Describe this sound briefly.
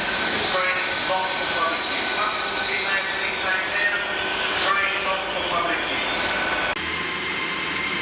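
Hitachi Class 800 train running past a station platform.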